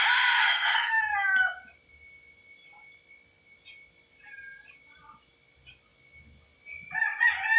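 A rooster crowing: one crow that ends in a falling pitch about one and a half seconds in, then a quiet spell, then another crow starting near the end.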